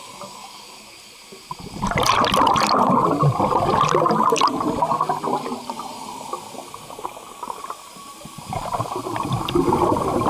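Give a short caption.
Scuba diver breathing underwater through a regulator.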